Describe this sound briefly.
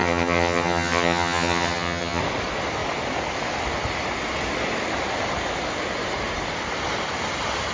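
Small ocean waves breaking and washing up a sandy beach.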